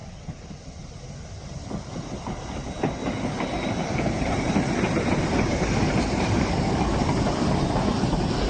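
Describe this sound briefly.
Steam-hauled heritage passenger train climbing a grade.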